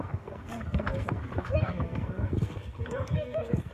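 Footsteps on concrete pavement, a run of short scuffing steps, with children's voices talking in the background.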